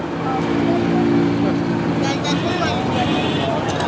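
Street traffic: a motor vehicle's engine drones steadily for about two and a half seconds and then fades, with voices over it.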